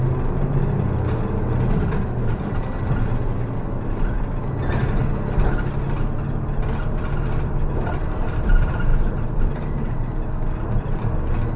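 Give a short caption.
City bus engine running as the bus drives along a street, heard from inside the cabin at the front: a steady low hum with its pitch gliding up and down a little with speed, over road noise and light rattles of the bus body.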